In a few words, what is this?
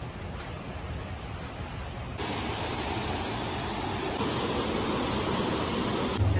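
ambient noise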